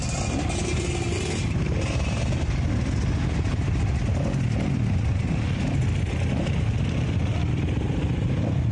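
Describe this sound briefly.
Several trail motorcycles' engines running together close by, a loud, steady engine noise.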